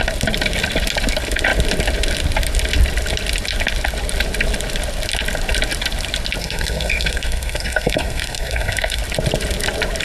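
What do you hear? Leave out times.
Muffled underwater sound over a coral reef.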